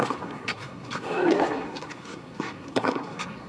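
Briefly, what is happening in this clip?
Tennis rally on a clay court.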